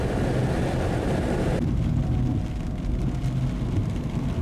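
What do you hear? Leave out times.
Heavy rain drumming on a car's roof and windshield, heard from inside the moving car, with a low road and engine rumble beneath.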